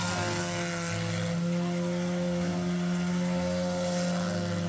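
Banger race car engines running hard at steady high revs, a loud continuous engine note.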